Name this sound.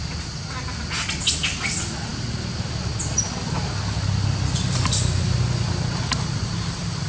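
animal calls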